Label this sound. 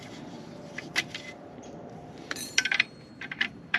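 metal tools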